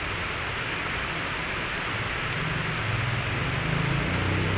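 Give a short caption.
Heavy rain falling steadily on a wet paved road and puddles.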